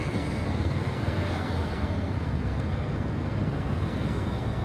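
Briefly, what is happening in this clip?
Steady city road traffic: buses, cars, motorcycles and auto-rickshaws running past, with a few short horn toots.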